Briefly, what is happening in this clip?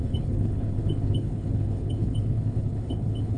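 Corn combine running steadily, heard from inside the cab: a low engine and machine hum.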